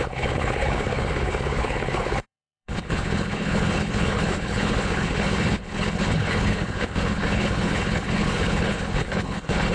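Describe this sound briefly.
Stick (electrode) arc welding on a steel excavator bucket lip: a steady crackle and hiss from the arc, over the steady drone of an engine running.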